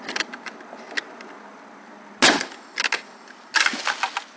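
Pneumatic nail gun firing into a wooden fence board with one sharp, loud crack about halfway through, followed near the end by a quicker cluster of sharp clicks and knocks.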